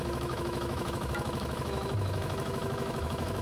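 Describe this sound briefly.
Outrigger boat's small engine running steadily at low revs, with irregular low thumps over it.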